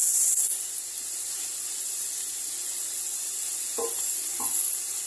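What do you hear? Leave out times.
Purslane and onion sizzling in oil in a stainless steel pan.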